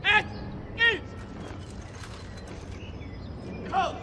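Three short, high-pitched voice calls, two close together at the start and one near the end, each rising and falling in pitch, over a steady low background murmur with scattered faint clicks.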